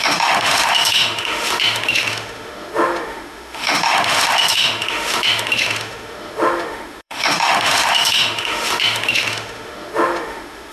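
Plastic bottle caps sliding out of a tipping cardboard dump-truck bed and clattering onto a tabletop: rattling clicks that come in three similar runs of about three seconds each, over a low steady hum.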